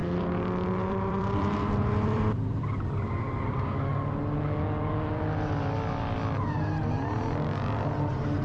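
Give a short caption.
Drift car engines revving up and down over and over, their pitch rising and falling in waves, with tires skidding and squealing on the asphalt.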